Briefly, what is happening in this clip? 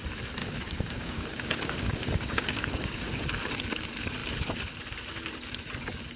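Mountain bike riding fast down a dirt and gravel trail: wind buffeting the handlebar-mounted microphone over the crunch of knobby tyres.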